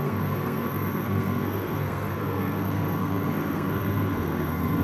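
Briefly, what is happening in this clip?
Induction cooktop running while it heats oil in a wok.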